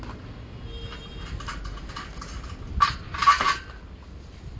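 Metal clinks and knocks from a sewing machine stand's frame and bolts being handled during assembly: a few light ticks, then two louder ringing clanks about three seconds in.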